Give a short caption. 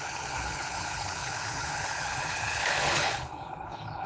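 Huina 573 RC dump truck's electric tipper motor whining steadily as it raises the loaded bed.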